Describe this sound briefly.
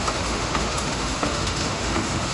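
Heavy rain falling steadily.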